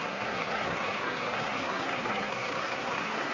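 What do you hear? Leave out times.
Toyota Landcruiser turbo diesel engine in a Galion grader running just after starting.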